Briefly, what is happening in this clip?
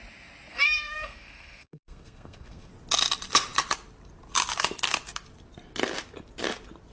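A domestic cat gives one short warbling meow.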